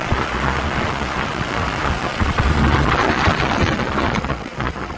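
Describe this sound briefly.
Inside a moving MSRTC non-AC sleeper bus: a heavy rumble of engine and road with wind noise, and many short clicks and knocks running through it.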